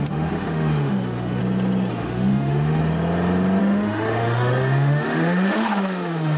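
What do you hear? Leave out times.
Ford Sierra Cosworth's turbocharged 2.0-litre four-cylinder, heard from inside the cabin, revving hard and falling back again and again as the car is held in a drift, with tyres squealing.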